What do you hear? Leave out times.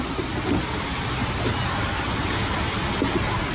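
Hands handling a plastic rear car bumper and its lamp fittings, giving about five scattered knocks and clicks over a steady background hum.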